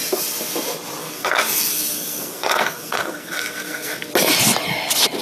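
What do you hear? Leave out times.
Handling noise: a series of short scrapes and light knocks, as the phone and plastic containers are moved about.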